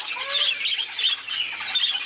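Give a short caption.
Budgerigars chattering and squawking steadily, a dense stream of high warbling chirps, with a few short lower calls that rise and fall.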